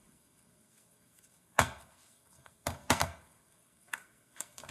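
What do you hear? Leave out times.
Floam slime, foam beads packed in slime, squeezed and poked by hand, giving irregular crackling and crunching pops.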